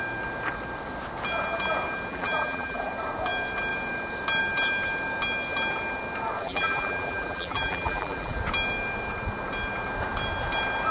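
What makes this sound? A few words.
crossing bell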